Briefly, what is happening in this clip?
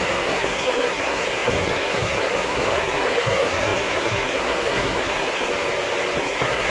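Steady whir of a room fan with a faint hum, and faint scattered rustles of hair being combed out.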